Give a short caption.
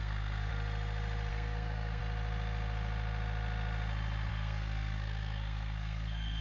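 Backhoe engine running steadily at a constant low speed, a continuous low hum with no revving.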